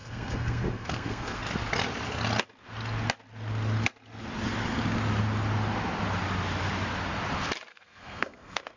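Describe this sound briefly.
Skateboard wheels rolling over rough asphalt.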